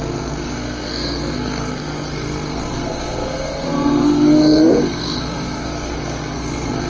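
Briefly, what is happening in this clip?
Spotted hyena whooping.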